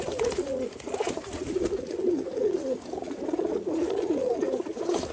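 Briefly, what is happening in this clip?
A flock of domestic pigeons cooing without a break, many voices overlapping.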